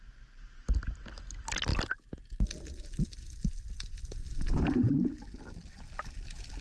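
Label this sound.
car, water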